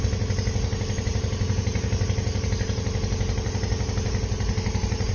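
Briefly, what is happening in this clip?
An engine running steadily, a constant low hum made of several steady tones.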